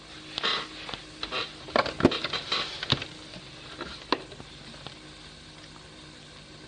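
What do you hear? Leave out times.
Lead-in of a home demo recording: steady tape hiss and a low electrical hum.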